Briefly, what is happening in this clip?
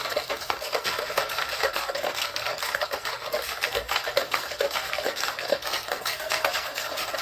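Ice cubes rattling hard inside a stainless steel cocktail shaker being shaken vigorously, a fast continuous clatter. This is the shake of an egg-white whiskey sour with ice.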